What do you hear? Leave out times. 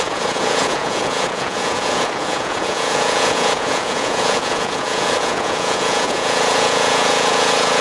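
Farm tractor engine running steadily at a constant speed as the tractor drives across the field with a mounted fertilizer applicator.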